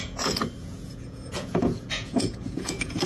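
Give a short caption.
Chainsaw clutch drum and drive sprocket being handled and turned by hand on its shaft bearing.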